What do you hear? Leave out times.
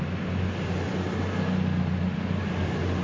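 East Midlands Railway Class 222 Meridian diesel trains running through a station, with a steady low diesel drone throughout.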